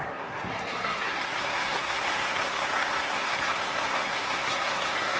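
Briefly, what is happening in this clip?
A truck engine running as the vehicle moves along, under a steady rushing noise.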